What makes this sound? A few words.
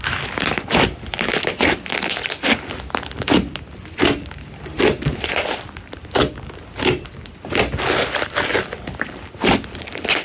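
slime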